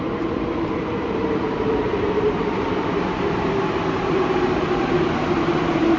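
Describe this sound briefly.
Alstom NS-16 metro train arriving and braking to a stop.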